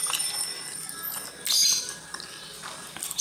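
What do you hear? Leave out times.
Close-miked mouth sounds of a person chewing jengkol (dogfruit) in spicy balado sauce with rice: soft wet smacks and small clicks.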